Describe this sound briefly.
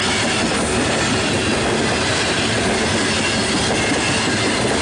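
Norfolk Southern coal cars rolling past close by: a steady, loud rush of steel wheels running on the rails.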